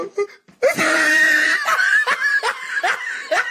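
A person laughing hard: a wavering, drawn-out voiced cry at the start, then, after a brief pause about half a second in, a long run of rapid laughing bursts, about three a second.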